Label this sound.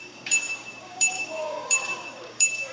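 chime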